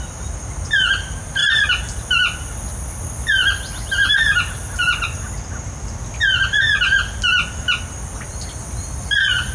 Soundscapes > Nature
Toucans calling
Two toucans are calling in La Fortuna, Costa Rica. Recorded with an iPhone 12 Pro.
birds, toucan, toucans